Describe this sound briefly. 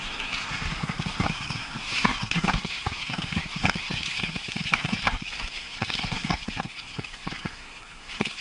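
Bicycle rolling over a rough, rutted dirt road: tyres crunching on the loose surface and a constant run of knocks and rattles from the bike and camera mount jolting over bumps, over a low rumble.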